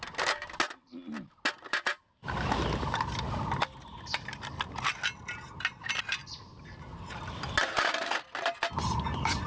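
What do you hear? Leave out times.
Metal camping gear clinking and clattering as a folding aluminium table and a gas-canister stove are set up and a stainless steel cup is put down. Later there is a stretch of rustling hiss as dry rice is poured from a plastic bag into the cup.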